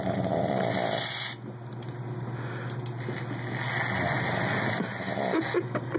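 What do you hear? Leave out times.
A man snoring in his sleep, with hissing spurts of aerosol shaving cream being sprayed from a can into his hand and small crackling clicks of the foam.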